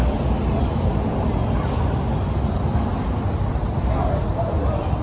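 Crickets chirping as a steady, unbroken high trill, over a low steady rumble.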